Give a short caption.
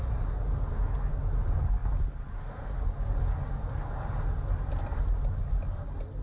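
Car driving slowly through city streets: a steady low rumble of engine and road.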